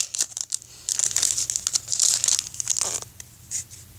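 Foil baseball-card pack wrapper crinkling and tearing as it is opened by hand, in crackling bursts that stop a little after three seconds in.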